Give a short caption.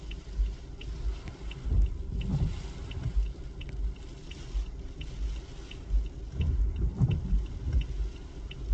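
Car driving with a low, uneven rumble that swells and dips, and a light regular ticking throughout.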